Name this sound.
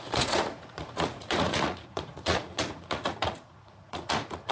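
clicking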